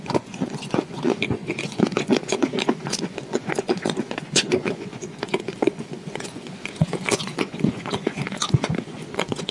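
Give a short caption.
Close-miked crunching and chewing of a crumbly chalk block coated in creamy wet paste. Many sharp crisp crunches and crackles come one after another, with wet, sticky mouth sounds between them.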